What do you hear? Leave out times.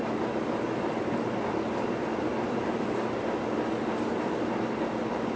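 Steady background hum and hiss of room noise, unchanging throughout, with no speech.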